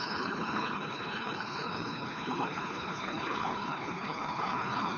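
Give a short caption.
Gray wolf howling.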